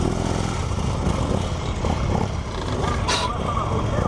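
Police motorcycle engine running at low speed while the bike weaves through a tight cone course, picked up by a camera mounted on the bike. A short hiss cuts in about three seconds in.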